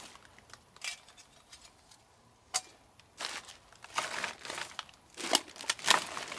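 Plastic sack and plastic wrappers crinkling and rustling as litter is stuffed into the sack by hand, in irregular bursts, loudest about five and a half seconds in, with one short sharp click about two and a half seconds in.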